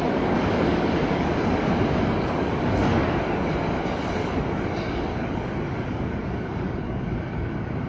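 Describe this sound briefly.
R62A subway train pulling out of the station.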